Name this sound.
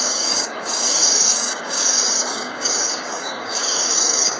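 insect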